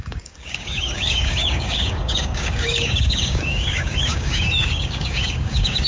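A large flock of birds perched on power lines calling together in a dense, continuous chorus of short rising-and-falling chirps, starting about half a second in, over a low rumble.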